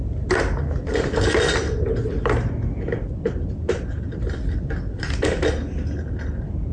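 Plastic balls clattering around a three-tier cat track toy as a cat bats at it, in irregular short bursts, the busiest about a second in.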